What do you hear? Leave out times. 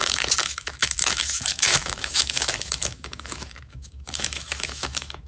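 Foil trading-card booster pack being torn open across its top and crinkled in the hands: bursts of tearing and crinkling.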